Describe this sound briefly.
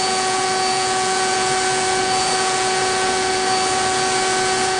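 CapSpray HVLP turbine sprayer running with a steady whine. A higher hiss cuts in and out several times as the spray gun is triggered on and off.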